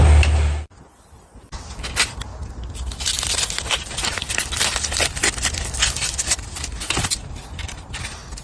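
Aluminium foil being unwrapped by gloved hands: a long run of sharp, irregular crinkling and crackling. Before it, a loud car engine sound cuts off suddenly about half a second in.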